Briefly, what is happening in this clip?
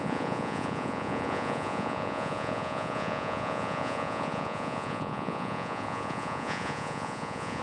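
Tokyo Metro Chiyoda Line subway train running through a tunnel, heard from inside the train: a steady rumble of wheels on rail and running gear, easing slightly in loudness.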